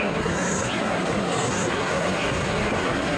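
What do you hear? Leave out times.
Steady wind noise rushing over a GoPro's microphone, with a few faint high chirps.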